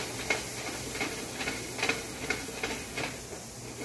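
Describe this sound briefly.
Shrimp searing in hot olive oil in a frying pan: a steady sizzle.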